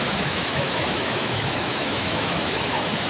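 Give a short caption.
Waterfall plunging onto the rocks at its foot: a steady, loud rush of falling water.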